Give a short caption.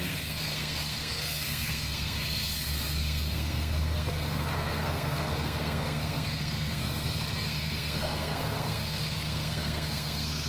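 Engines running steadily under a broad rushing noise, with road-patching equipment at work.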